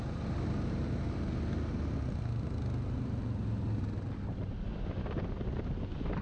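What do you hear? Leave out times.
Off-road vehicle engine running steadily under way, its pitch shifting a little with the throttle, with wind buffeting the microphone.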